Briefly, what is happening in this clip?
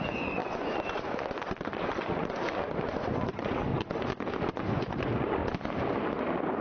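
Fireworks display.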